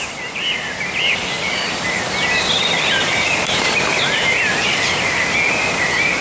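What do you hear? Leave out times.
Songbirds singing in quick, warbling phrases over a soft background hiss.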